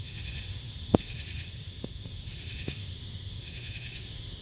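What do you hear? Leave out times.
Twilight chorus of cicadas and other insects.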